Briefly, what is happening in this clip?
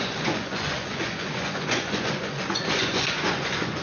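Ribbon bow-making machine (LC-MS6001) running: a continuous mechanical clatter of rapid clicks and knocks over a constant high hiss.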